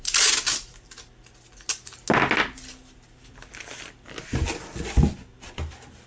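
Plastic and paper packaging rustling and crinkling in a few short, uneven bursts, the loudest about two seconds in, followed by a couple of dull knocks as things are handled on the table.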